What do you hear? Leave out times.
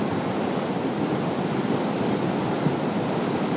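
Flooded Nanzixian Creek, a torrent of muddy brown water swollen by a night of heavy rain, rushing over its gravel bed in a loud, steady, unbroken rush.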